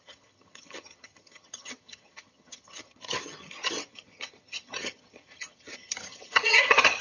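Close-up eating sounds: rapid wet clicks of chewing a dumpling, then a noisy slurp as the dumpling is sucked off the plate in its sauce about halfway through. A short loud burst of voice comes near the end.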